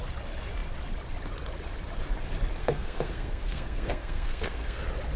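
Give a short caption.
Wind buffeting the microphone in a steady low rumble, with a few light knocks and scrapes of a wooden plank being pushed into place against the boat's wooden frame.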